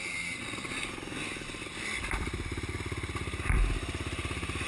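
Dirt bike engine running at idle with a fast, even pulse that gets louder about two seconds in. Two sharp knocks come over it, the second and louder one a little past halfway.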